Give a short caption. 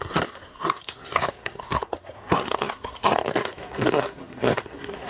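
Hard ice cubes with frozen pomegranate inside being bitten and chewed, a continuous run of crunches and sharp cracks as the ice breaks between the teeth.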